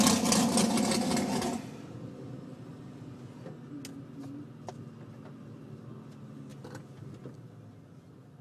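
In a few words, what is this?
car engine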